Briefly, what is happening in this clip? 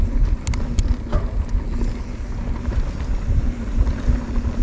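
Mountain bike descending a rocky trail at speed: wind buffeting the ride-mounted microphone over the tyres rolling and rattling on rock and gravel, with many small clicks and knocks and a faint steady hum.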